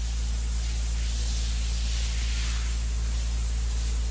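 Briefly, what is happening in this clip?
Spray-foam gun spraying closed-cell polyurethane insulation foam with a steady hiss over a continuous low hum.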